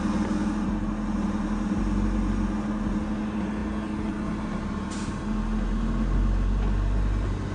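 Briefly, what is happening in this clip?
Dyno-Mill Typ KDL bead mill running after being switched on: its electric drive and agitator give a steady mechanical hum with a low rumble.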